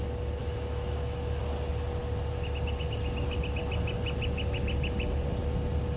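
A bird calling: a run of about twenty short, quick high notes that grow a little louder, over a steady low rumble and a faint steady hum.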